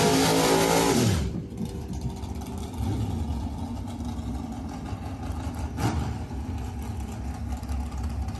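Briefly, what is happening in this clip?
Drag-race roadster's engine running at the starting line after its burnout.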